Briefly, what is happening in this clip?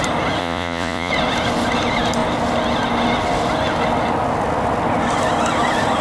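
A 30 hp outboard motor running steadily at low speed, pushing a small fishing boat along the river, with a constant engine hum over water noise.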